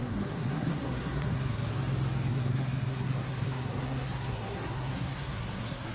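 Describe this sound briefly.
Strong wind rushing steadily, with a heavy low rumble beneath it, as a tornado passes close by.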